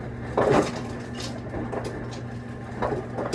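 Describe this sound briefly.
A few knocks and rustles of objects being handled on a kitchen counter.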